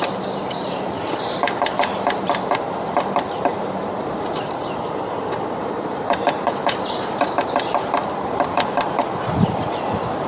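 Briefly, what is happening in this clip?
Blue tit pecking at the rim of a wooden nest box's entrance hole.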